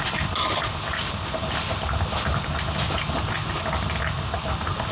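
Pot of soup simmering on the stove: many small scattered bubbling pops over a low steady rumble, with one louder knock about half a second in.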